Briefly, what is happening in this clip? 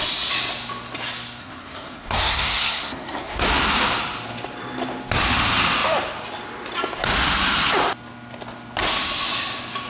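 Roundhouse kicks landing on a hanging heavy punching bag.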